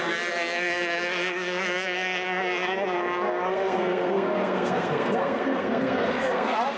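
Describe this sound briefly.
Outboard engines of several Formula 350 racing hydroplanes running at high revs as the boats race past. A loud, sustained multi-tone engine whine whose pitches waver and shift against each other.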